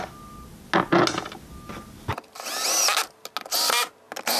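A cordless drill-driver drives screws into a plastic mast gate on a sailing dinghy hull in three short whirring bursts, its pitch rising and falling with each run. Before that, in the first half, there are a few sharp knocks and clicks as the screws are handled and set in place.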